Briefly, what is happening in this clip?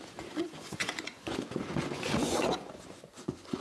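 Cardboard box and packaging handled during unboxing: a run of knocks and clicks.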